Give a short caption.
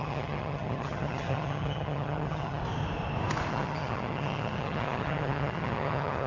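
Badminton rally on a wooden indoor court.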